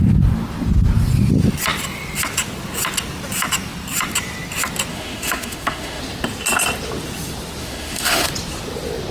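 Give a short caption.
Crinkle-cut knife slicing potatoes on a wooden cutting board.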